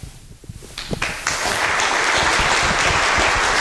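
Audience applauding at the end of a talk: a few scattered claps about a second in, quickly swelling into full, steady applause.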